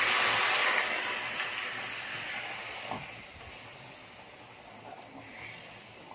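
Hot butter-fried garlic and tomato hitting a pot of boiling taro: a sudden loud sizzling hiss that fades over several seconds. A couple of faint spoon clinks against the pan follow.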